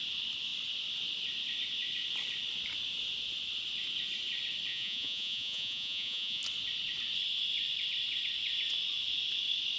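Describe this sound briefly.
Forest insects with a steady, continuous high-pitched drone.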